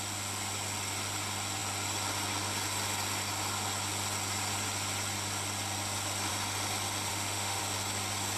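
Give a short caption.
Hot-air rework station blowing on the board to desolder a surface-mount IC: a steady rushing hiss over a low hum, growing louder as the nozzle is brought in closer.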